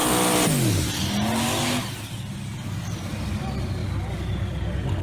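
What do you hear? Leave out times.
Drag cars doing burnouts.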